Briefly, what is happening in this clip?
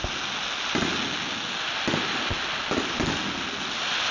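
Aerial fireworks shells bursting overhead: about a dozen sharp bangs at irregular spacing, some in quick pairs and triplets, over a continuous hiss.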